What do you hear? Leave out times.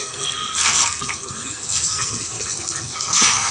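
Low hissing and bubbling from chicken curry cooking in a kadai over a wood fire as handfuls of fresh spinach are dropped in, with a few soft knocks and rustles.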